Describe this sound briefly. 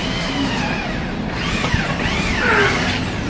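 Long, high-pitched animal calls.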